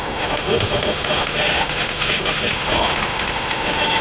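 Ice hockey arena sound during live play: crowd voices and shouts with repeated sharp clacks of sticks, skates and puck on the ice. A long held tone starts about three and a half seconds in.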